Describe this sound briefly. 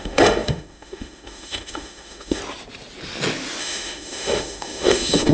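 Cardboard product box being opened by hand: the lid is slid and lifted.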